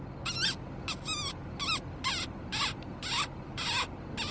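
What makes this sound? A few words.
animal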